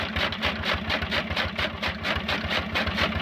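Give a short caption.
Small stationary diesel engine running steadily with a fast, even chug, driving a belt-driven chaff cutter that is chopping green fodder.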